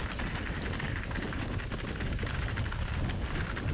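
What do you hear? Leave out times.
Wind rushing over the action-camera microphone while a mountain bike rolls fast down a loose gravel and rock trail: tyres crunching on stones, with rattles and knocks from the bike over the rough ground.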